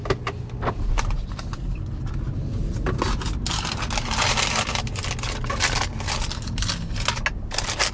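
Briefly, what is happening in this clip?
Cabin noise of a 2022 Mercedes-Benz C-Class with a 2.0-litre four-cylinder, driving slowly: a steady low rumble of engine and tyres.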